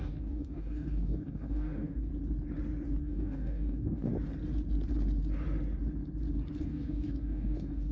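Mountain bike being ridden: a steady rumble of wind on the microphone mixed with tyres rolling, with a continuous low hum underneath.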